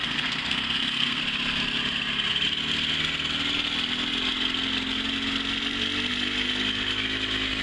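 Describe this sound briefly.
1986 EZ-GO golf cart's gas engine running as the cart is driven.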